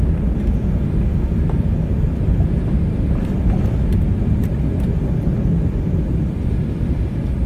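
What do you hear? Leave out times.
Cabin noise of an Airbus A380 at takeoff thrust, its four Engine Alliance GP7200 turbofans giving a heavy, steady rumble with rushing air and a faint steady whine.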